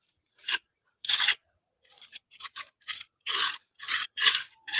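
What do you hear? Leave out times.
Small hand trowel scraping grout into a crack in a concrete floor and smoothing it over.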